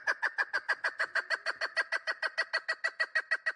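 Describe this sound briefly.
Female chukar partridge calling.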